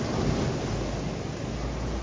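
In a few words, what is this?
sea waves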